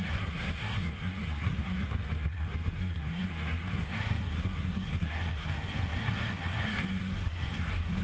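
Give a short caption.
Škoda Fabia R2 rally car's four-cylinder engine driven hard at high revs, its pitch repeatedly rising and dropping with gear changes and lifts, over a continuous rush of tyres on loose gravel, heard from inside the car.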